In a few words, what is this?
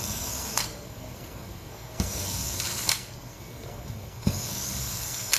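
drill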